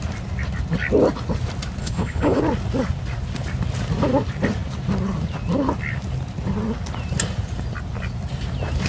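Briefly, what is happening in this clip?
Ducks quacking.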